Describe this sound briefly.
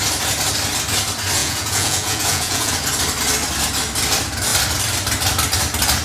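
Dart-block 427 Ford small-block V8 with a Holley Hi-Ram intake and Terminator X fuel injection, running on an engine dyno through its headers. It idles steadily.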